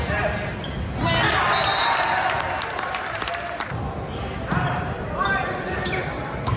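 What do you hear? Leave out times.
Players' and spectators' voices calling and shouting in a gymnasium during a volleyball rally, with the sharp smacks of hands hitting the ball.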